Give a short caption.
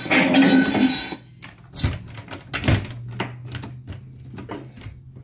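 Scattered clicks and knocks of a claw machine's metal cabinet and coin door being handled, over a low steady hum.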